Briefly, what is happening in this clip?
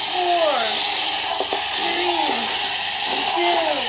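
Small electric motors of toy Hexbug BattleBots whining steadily during a fight.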